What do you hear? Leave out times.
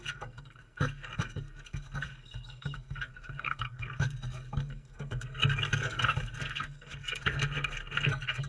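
Galahs feeding up close: a dense, irregular run of clicks, taps and scrapes as their beaks work seed and knock on the ledge.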